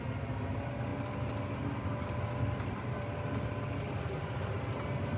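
Case IH Magnum 220 tractor's diesel engine running steadily, heard from the operator's cab: a low hum with a few faint, steady whining tones above it.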